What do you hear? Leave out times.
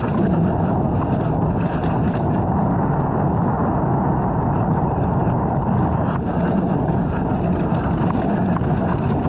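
Dirt bike engine running as the bike is ridden along a trail, with a steady noise of engine and wind on the microphone.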